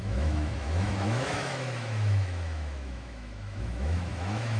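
Turbocharged VW Tiguan engine with an upgraded K04 turbo and a K&N panel filter in the stock airbox, revved up from idle twice, each rev rising in pitch and falling back.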